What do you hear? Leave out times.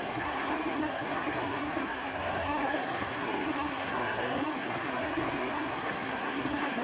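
Mixed freight train of open wagons and a hopper wagon rolling past close by: a loud, steady rumble and clatter of steel wheels on the rails.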